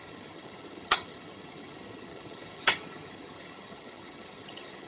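Two sharp snaps, a little under two seconds apart, against a quiet room.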